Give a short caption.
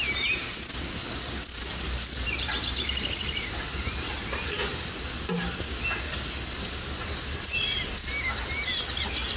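Several wild birds singing together: scattered short chirps and warbled phrases.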